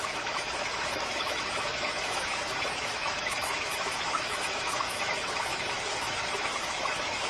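Small, shallow forest stream flowing and trickling steadily over rocks, a faint even rush of water.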